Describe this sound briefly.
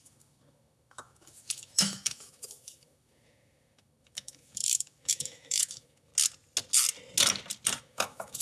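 Hand tools and metal parts clicking and clanking as hoses and fittings of the secondary air system are worked loose: scattered light clicks with a few sharper clanks, and stretches without sound between them.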